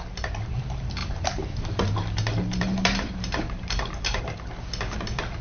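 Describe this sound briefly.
Bernese mountain dog eating steak, gravy and kibble from a stainless steel bowl.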